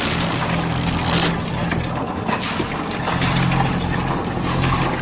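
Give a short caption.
Sailing yacht's inboard engine running at low revs with a steady low hum, its propeller wash churning and splashing the water at the stern while the boat manoeuvres into a berth.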